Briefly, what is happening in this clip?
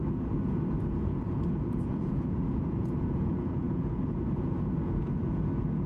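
Steady cabin noise inside a Boeing 737-800 taxiing, its CFM56 jet engines at idle: an even low rumble with a faint steady whine above it.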